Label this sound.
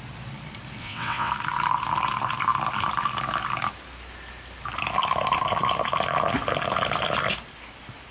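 pouring tea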